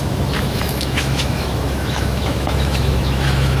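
A few light footsteps and scattered clicks over a low steady hum.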